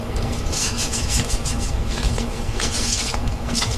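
A stack of Pokémon trading cards being handled, the cards sliding and rubbing against one another in short, repeated swishes. There is one sharper click a little before three seconds in.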